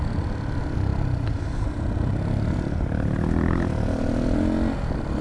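Dirt bike engine running under throttle on a rough dirt trail, heard from the rider's helmet camera. The engine note rises for a moment about halfway through.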